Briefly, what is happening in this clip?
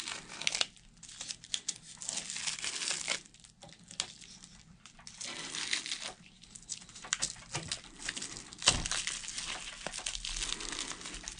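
Bubble wrap and clear plastic wrap being handled and pulled off long metal parts, crinkling and tearing in irregular bursts, with a few short knocks.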